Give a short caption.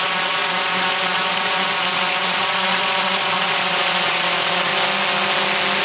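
Multirotor drone's motors and propellers running steadily, heard from the drone itself, with several tones that drift up and down in pitch as it flies, over a hiss of wind and rotor wash.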